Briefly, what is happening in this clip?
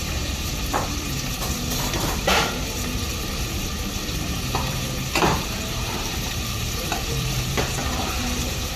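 Onions frying in a steel pot, a steady sizzling hiss.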